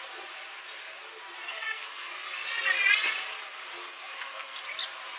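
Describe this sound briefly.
Bolt on a copper ground clamp being tightened with a hand tool.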